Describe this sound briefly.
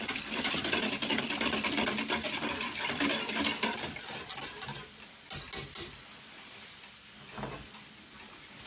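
Wire whisk beating a thin mixture in an enamel saucepan: a fast, steady rattle of the wires against the pot.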